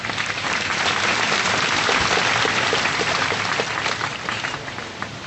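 A large audience applauding, faintly. The clapping swells about half a second in and dies away about four and a half seconds in.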